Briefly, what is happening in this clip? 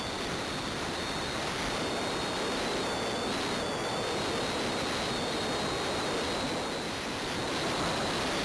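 Loud, steady rush of airflow over the microphone of a camera riding on board a 1/6-scale BAC IV model glider in flight, with a faint warbling high whine running through it.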